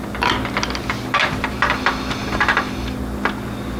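About half a dozen irregular, light clicks and taps of small plastic objects being handled: a CA superglue bottle being capped and put down, and the plastic hull halves of a model kit being handled.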